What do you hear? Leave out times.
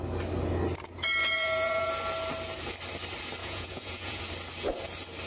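Stick (SMAW) welding arc crackling and hissing steadily, over a low electrical hum.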